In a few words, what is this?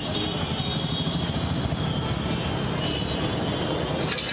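traffic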